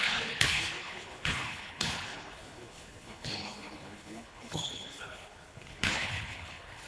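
A basketball bouncing on a sports hall's wooden floor: single bounces about a second or more apart, each one echoing in the hall, with a couple of short high squeaks in the middle.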